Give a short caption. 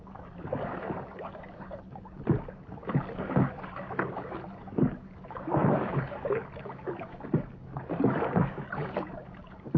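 Rowboat being rowed.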